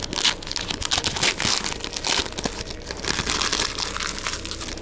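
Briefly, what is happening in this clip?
Football trading-card pack wrappers crinkling and being torn open, with cards shuffled and flicked through by hand. The rustling and crackling is irregular, with several louder bursts.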